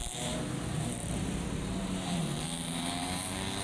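Road traffic passing close by: car engines running as vehicles go past, their tone sliding up and down.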